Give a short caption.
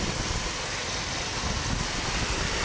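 Suzuki Gixxer 250's single-cylinder engine running as the motorcycle rides at about 30 km/h, with wind rumbling on the microphone.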